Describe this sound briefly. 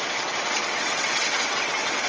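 Diesel locomotive running steadily at a standstill or crawl: an even engine and machinery noise with a steady high whine over it, no change in pace.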